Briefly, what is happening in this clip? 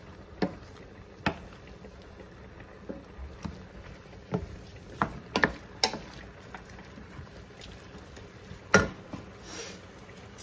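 Napa cabbage and chorizo sizzling in a stainless steel pan.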